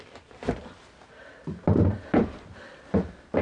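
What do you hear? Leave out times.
Boots knocking on bare wooden floorboards as they are pulled on and laced, with cloth rustling between the knocks.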